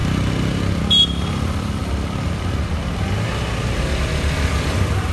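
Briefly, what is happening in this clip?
Motorcycle engine running steadily amid street traffic.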